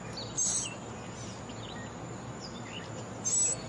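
Outdoor background hiss with faint, scattered bird chirps. Two short, raspy, high-pitched sounds stand out, about half a second in and again near the end.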